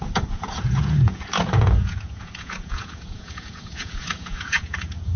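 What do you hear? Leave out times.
Irregular metallic clicks and clinks of hand tools and parts being handled in a truck's engine bay during spark plug replacement.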